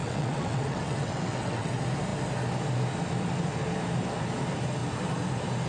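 Steady, unchanging roar of a handheld gas torch flame heating a hot glass sculpture, over a constant low hum.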